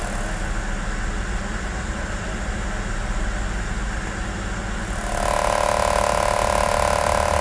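Electromagnetic body-sculpting machine pulsing in its manual wave program, its sound changing as it moves from one programmed wave to the next. A rough, rapid pulsing gives way about five seconds in to a louder, steady buzzing tone.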